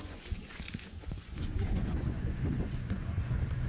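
Wind buffeting the microphone as a loud, steady low rumble, starting about halfway through. Before it come a few faint clicks and knocks.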